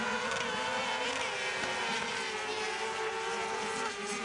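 Engines of several kart-cross racing karts running at high revs in a steady drone, the pitch dipping and rising slightly with the throttle.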